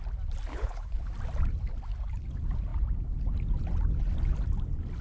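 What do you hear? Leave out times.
Small lake waves lapping and splashing irregularly against a bare granite shore.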